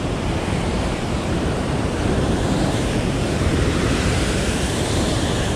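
Ocean surf breaking against a sandstone rock ledge: a continuous rush of churning whitewater that swells a little about two and a half seconds in.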